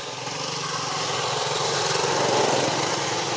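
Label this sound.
vehicle engine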